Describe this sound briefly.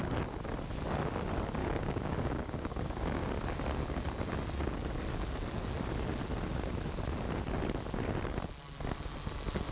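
Quadcopter drone's propellers and motors running steadily in flight, with a faint high whine from the motors and wind buffeting the microphone.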